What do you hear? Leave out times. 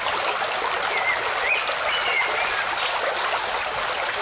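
Steady running-water noise, as of a stream, with faint short high chirps scattered through it.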